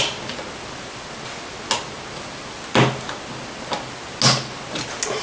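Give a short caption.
Test leads and probes being handled against the meter and a mains source.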